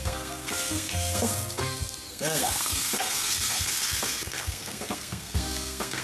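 A thick sirloin steak sizzling in a very hot cast-iron skillet as it is turned with tongs. The sizzle swells sharply about two and a half seconds in, as the unseared side meets the hot pan, then eases off near the end.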